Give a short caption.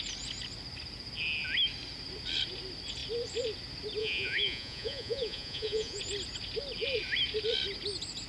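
Wild birds chirping and whistling in short calls over a steady high-pitched hum.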